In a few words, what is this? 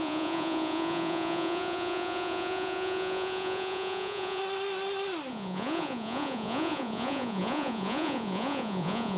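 nitro RC engine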